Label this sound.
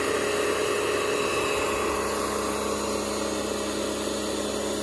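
pressure washer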